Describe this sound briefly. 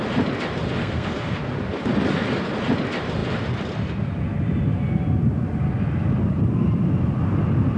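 Two DR V100 diesel-hydraulic locomotives working in multiple at the head of a tank-wagon freight train, their diesel engines running steadily.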